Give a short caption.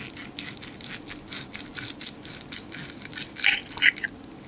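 Knife sawing through a slice of sauced meatloaf, the blade and fork scraping and clicking against the plate.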